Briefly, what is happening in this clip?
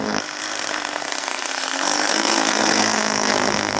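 A radio-controlled Seagull A6M Zero's 20cc two-stroke gasoline engine running in flight.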